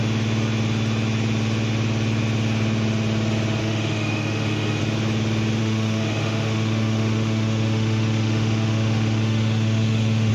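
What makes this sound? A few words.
engine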